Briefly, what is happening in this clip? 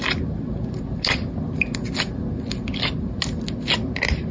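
Slime being handled in a clear plastic bowl, making scattered sticky clicks and crackles.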